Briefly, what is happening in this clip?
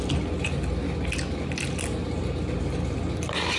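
Close-up eating sounds of chicken Alfredo pasta: chewing and a few short slurps, with a metal spoon clicking and scraping against the bowl several times, over a steady low hum.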